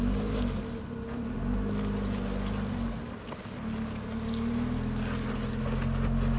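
Jeep Wrangler JL's engine running at low revs as it crawls up a rock ledge, its note rising and falling a little with the throttle.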